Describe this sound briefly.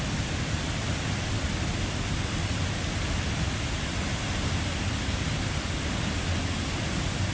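Lingjiao Waterfall pouring over its rock ledge into the plunge pool: a steady, unbroken rush of falling water.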